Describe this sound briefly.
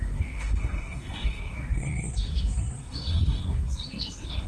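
Small birds chirping and calling, many short high chirps and brief trills, over a low, uneven rumble.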